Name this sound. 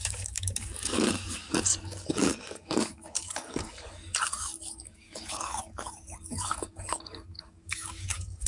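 frost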